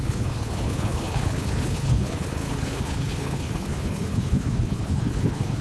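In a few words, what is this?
rumble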